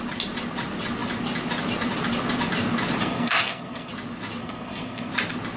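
Small metal clicks of hands working the retaining clips off a cuckoo clock movement's brass plates: three sharper clicks, the loudest about three seconds in, over faint, even ticking.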